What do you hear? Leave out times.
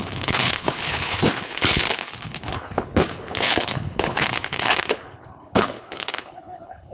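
Fireworks bursting overhead: bang after bang in quick succession with long stretches of dense crackling.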